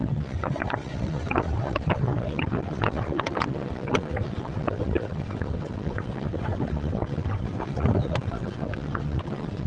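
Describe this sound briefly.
Wind buffeting the microphone of a Yamaha scooter rider at about 40 km/h, over the steady hum of the scooter's engine and tyres on the road.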